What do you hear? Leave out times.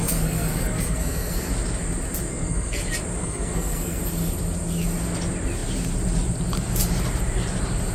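Ngong Ping 360 cable car cabin in motion: a steady low rumble with a low hum that swells briefly a few times. A few faint clicks are scattered through it.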